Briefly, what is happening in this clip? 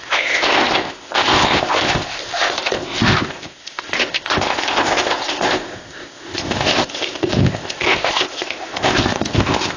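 Plastic food packaging being handled: spread tubs and vacuum packs clattering, knocking and crinkling against each other in a continuous irregular run as gloved hands rummage through them.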